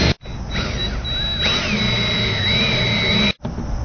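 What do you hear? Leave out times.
Power drill boring holes into a boat's white panel in about five short runs, each a high motor whine whose pitch sags and recovers as the bit bites.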